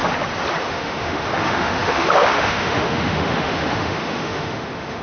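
Ocean waves washing onto a sandy beach, swelling to a peak about two and a half seconds in and then easing off.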